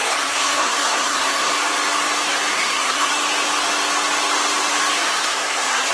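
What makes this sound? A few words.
hair dryer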